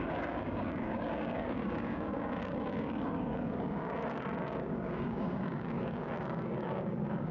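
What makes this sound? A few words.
jet engine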